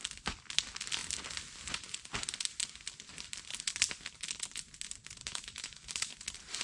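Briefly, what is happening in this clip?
Nylon sleeping bag and stuff sacks rustling and crinkling as they are handled and unpacked.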